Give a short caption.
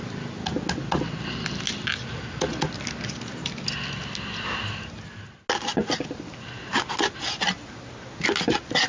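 A cleaver chopping fish into pieces on a thick wooden chopping block: irregular, sharp knocks.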